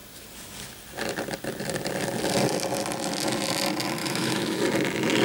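Fingernails scratching across a dark mat for about four seconds, starting a little over half a second in and cutting off abruptly near the end.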